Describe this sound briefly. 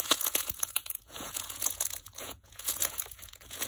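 Crunch slime made with bingsu beads and microbeads, squeezed and kneaded by hand, giving dense crackling and popping. The sound comes in bursts with short breaks between squeezes.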